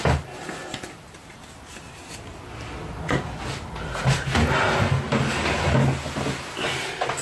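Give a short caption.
Tarot cards being handled and a card laid down on a cloth-covered table: a few faint taps and clicks.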